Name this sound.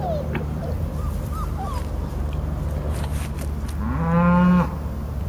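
cow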